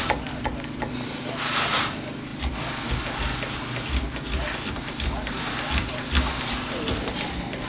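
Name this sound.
carving tool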